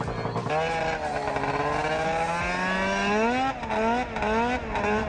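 Two-stroke snowmobile engine swapped into a John Deere Gator UTV, running hard under way: its pitch climbs steadily for a few seconds, then rises and falls about three times in quick succession as the throttle is worked.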